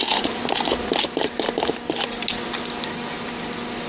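Cardstock pieces being handled and pressed into place by hand: a quick run of small clicks and paper rustles over the first two seconds, then only a few faint taps.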